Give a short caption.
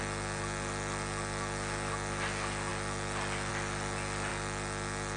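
Steady electrical mains hum picked up by the meeting-room microphone system, with a few faint brief sounds.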